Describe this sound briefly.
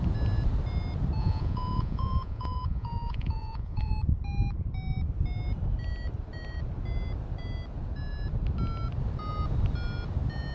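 XCtracer Mini IV paragliding variometer beeping in a continuous run of short beeps whose pitch drifts up and down, the climb tone that signals the glider is rising in lift. Under it, a steady low rumble of wind from the airflow on the microphone.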